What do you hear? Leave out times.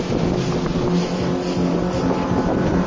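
Motorboat engine running steadily under way, a constant drone with wind buffeting the microphone.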